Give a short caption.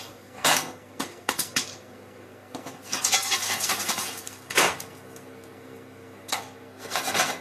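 Steel pot of freshly popped popcorn with its lid held on.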